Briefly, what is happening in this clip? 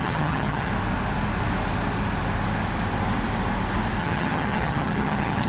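Heavy diesel engines of a Tigercat 234B log loader and a grapple skidder running steadily, with a few light knocks.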